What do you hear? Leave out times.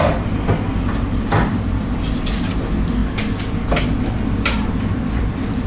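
Kitchen work in a snack bar: a few short knocks and clatters of cookware and fittings over a steady low hum of kitchen equipment.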